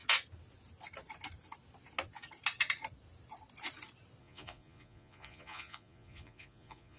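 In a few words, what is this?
glass jar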